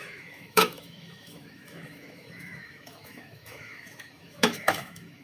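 Screwdriver and plastic connectors clicking against a Maruti Ertiga's engine-bay fuse box as wiring is pushed into it: one sharp click about half a second in, then two more close together about four and a half seconds in.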